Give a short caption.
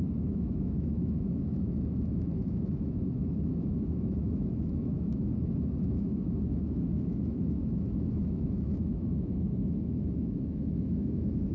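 Steady, loud low rumble of a Southwest Airlines Boeing 737's jet engines and airflow, heard from inside the cabin during takeoff.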